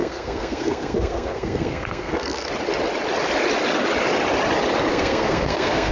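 Small sea waves washing and splashing against shoreline rocks, growing a little louder through the second half, with wind buffeting the microphone in low gusts.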